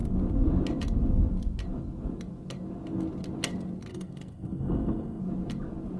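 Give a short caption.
Live-mixed electroacoustic sound art: a dense low rumble with a few steady hum tones underneath and scattered sharp clicks, swelling and dipping in level.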